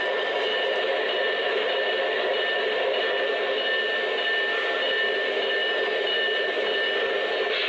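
Sound system of an O-gauge model Pennsylvania Railroad Alco diesel locomotive playing a steady diesel engine drone with a thin high whine over it; the whine drops out near the end.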